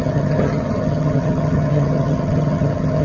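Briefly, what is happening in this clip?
Cat 303.5E mini excavator running steadily.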